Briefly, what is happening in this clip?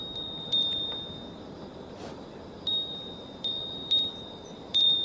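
Japanese wind bell (fūrin) ringing in the breeze: bright strikes of a single high pitch, each ringing out, coming in flurries.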